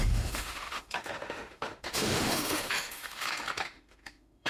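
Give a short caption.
Clear plastic blister packaging crackling and cracking as it is pried open by hand, in three bouts.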